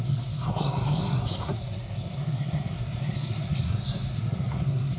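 A baby macaque gives a short, wavering bleat-like cry about a second in. A steady low hum runs under it throughout, and faint high chirps recur a few times.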